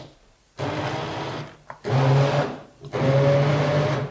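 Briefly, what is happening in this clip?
Electric blender puréeing a cream soup with freshly added wild herbs. After a couple of knocks.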